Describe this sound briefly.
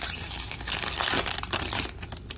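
Trading-card pack wrapper crinkling and tearing as it is ripped open by hand.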